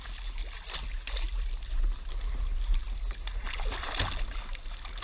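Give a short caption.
Largemouth bass splashing and thrashing at the surface as it is reeled to a kayak and landed, with scattered sharp splashes over a steady low rumble.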